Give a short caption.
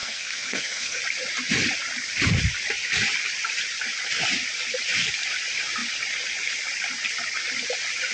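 Steady rush of flowing stream water.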